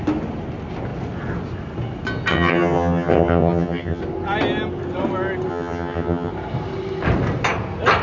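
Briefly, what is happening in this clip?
Metal clanks and knocks from the latching hardware and deck of a floating military raft bridge as its bays are joined, with voices calling.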